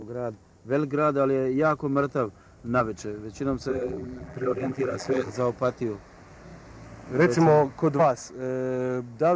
Rijeka, Croatia, Archive - Radio 051 Interview, Taxi
Radio 051 interviews in the streets of Rijeka in 1994.
Interviews was recorded and conducted by Goggy Walker, cassette tape was digitising by Robert Merlak. Editing and location input by Damir Kustić.